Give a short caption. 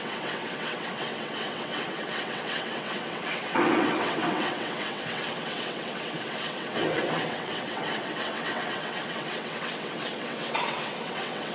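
Steady workshop background noise with a handful of scattered knocks and clanks from work on a pickup's body.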